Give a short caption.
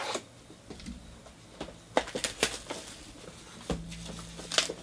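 Cardboard trading-card boxes being handled, slid and set down on a table: scattered short rustles, scrapes and light knocks.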